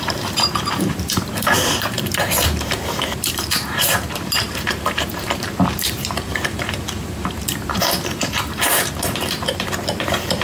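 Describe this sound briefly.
Close-miked eating: a person slurping spicy noodles and chewing squid.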